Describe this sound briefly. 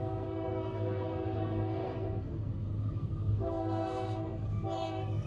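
Horn of Union Pacific 7444, a GE C45ACCTE diesel locomotive leading a freight train, sounding a long blast, two short blasts.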